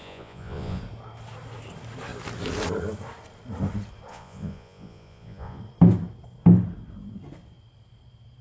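Clatter and scraping of horse feed being handled at a wooden stall feed box, with two loud, sharp knocks a little past the middle, less than a second apart.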